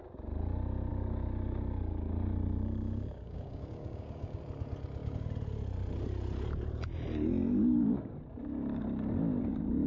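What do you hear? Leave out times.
Sherco dirt bike engine revving up and down over and over under load as it climbs a steep, rocky hill, the pitch rising and falling with each burst of throttle.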